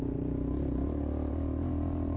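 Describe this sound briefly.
ATV engine running hard under load while climbing a loose, rocky slope, steady throughout.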